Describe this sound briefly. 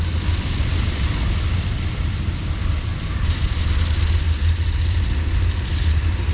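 Ducati Multistrada motorcycle riding at a steady pace, its engine and road noise running without let-up, with a heavy low rumble.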